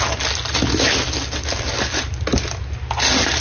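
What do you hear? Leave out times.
Rustling and crinkling of packaging as rolls of craft vinyl are handled and set down, with a few light taps.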